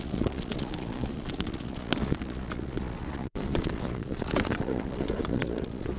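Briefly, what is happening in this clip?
A small twig fire crackling in a makeshift stone stove, with scattered sharp snaps, over a steady low rumble of wind on the microphone.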